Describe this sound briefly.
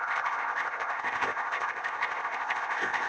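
Diesel locomotive engine sound from an ESU LokSound Select Micro decoder, played through the Alco S1 model's small speaker.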